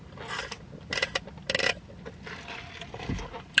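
Three short, noisy slurps through a straw from a paper fountain-drink cup, followed by a low thump and a sharp click near the end.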